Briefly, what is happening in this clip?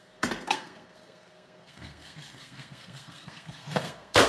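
Boston Dynamics SpotMini quadruped robot's motors humming steadily as its arm handles dishes.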